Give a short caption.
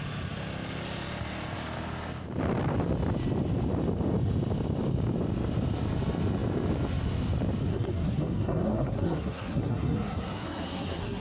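Motorcycle engine running under way, its note rising and falling with the throttle, over wind noise on the microphone.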